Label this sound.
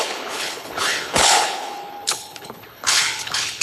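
gunfire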